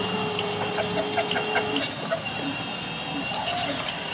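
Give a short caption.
Hydraulic pump of a radio-controlled Komatsu PC360 scale excavator whining in high steady tones that start and stop as the boom and bucket work a pile of dirt.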